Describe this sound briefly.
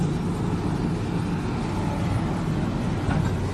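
Diesel engine of a SANY SY375H hydraulic excavator running close by at working revs, its low engine note shifting as the arm works.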